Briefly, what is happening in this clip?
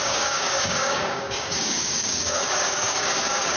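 Airless paint sprayer's gun hissing steadily as it sprays paint.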